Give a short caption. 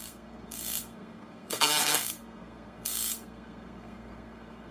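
AC TIG welding arc from a Lincoln TIG 200 welder running at 200 amps and 150 hertz.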